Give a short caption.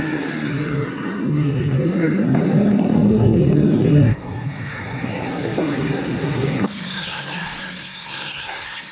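Angle grinder with a flap disc running against a steel axe head.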